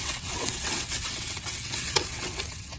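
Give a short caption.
Bubble wrap and plastic packaging crinkling and rustling as it is handled.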